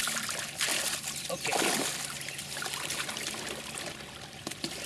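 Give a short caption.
Pond water splashing, sloshing and dripping as koi are netted and handled with a long-handled landing net in shallow water.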